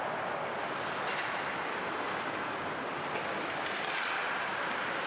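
Steady rinkside noise of an ice hockey game in play: skate blades scraping the ice, with a few faint clacks of sticks or puck.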